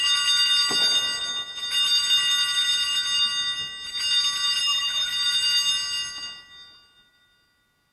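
Altar bells rung three times in quick succession at the elevation of the consecrated host, a bright jingling ring of several high tones that fades away about seven seconds in.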